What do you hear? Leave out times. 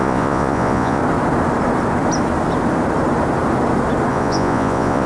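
Steady low background rumble and hiss.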